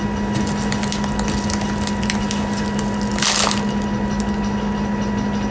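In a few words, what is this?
hum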